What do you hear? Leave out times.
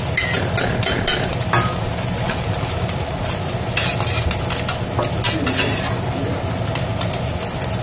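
Thai omelette (beaten egg) frying in hot oil in a cast-iron pan, sizzling steadily, while a wooden spatula and a turner scrape and knock against the pan as the omelette is broken up and turned.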